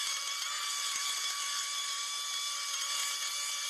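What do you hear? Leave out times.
Ryobi 40-volt battery leaf vacuum-mulcher running with a steady high-pitched whine from its motor and impeller.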